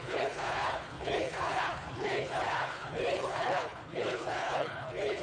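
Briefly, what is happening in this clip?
A large crowd of protesters chanting political slogans in unison, in a steady rhythm.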